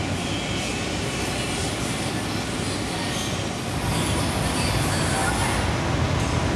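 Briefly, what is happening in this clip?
Muffled rumble of jet airliner engines heard through the terminal glass, with a faint whine.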